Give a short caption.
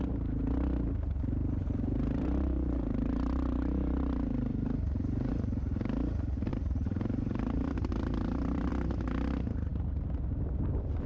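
Dirt bike engine being ridden hard off-road, its pitch climbing and falling again and again as the throttle is worked.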